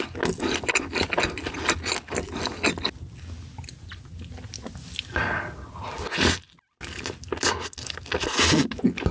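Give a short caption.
Close-miked eating: a person biting into and chewing soft cheeseburgers with melted cheese, in a dense run of irregular wet smacks and clicks.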